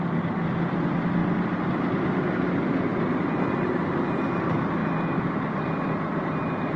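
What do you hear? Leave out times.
Heavy truck's diesel engine running steadily.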